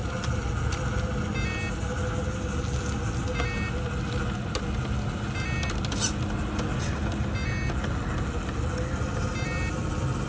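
Scale RC crawler's 550-size 35-turn brushed electric motor and gearbox running steadily at low crawling speed in low gear, a faint drivetrain hum and whine. A short beeping pattern repeats about every two seconds, and a brief scrape about five and a half seconds in as the rear wheels climb the curb edge.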